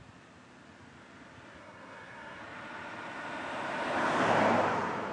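A car passing by on the road. The tyre and engine noise swells to its loudest about four and a half seconds in, then fades.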